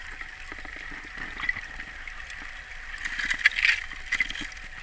Underwater sounds of Vltava - freezy early evening
Sounds of Smichovs river bank in the very cold early evening. Recorded with two underwater microphones.